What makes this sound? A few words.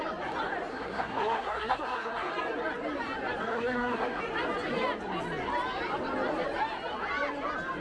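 crowd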